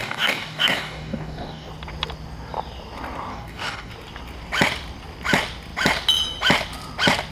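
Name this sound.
airsoft gun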